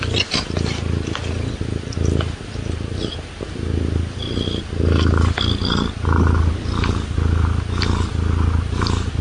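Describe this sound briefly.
A 30-pound Maine Coon cat purring with a microphone between his paws.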